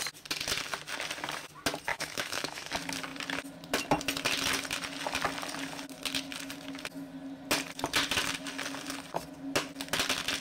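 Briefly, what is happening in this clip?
Hands crushing and crumbling soft blocks of gym chalk.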